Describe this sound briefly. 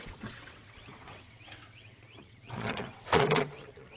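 Plastic wheeled mop bucket knocking and rattling as it is handled and tipped.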